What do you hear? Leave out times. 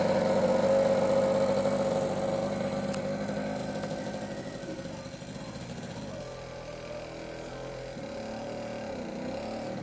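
Homemade go-kart's Tomos two-stroke moped engine running at a steady pitch.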